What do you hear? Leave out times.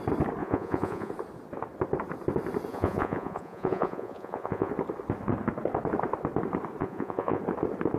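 Fireworks going off.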